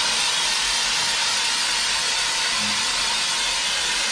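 Aerosol can of Homax orange-peel wall texture spraying onto a drywall patch in one continuous, steady hiss.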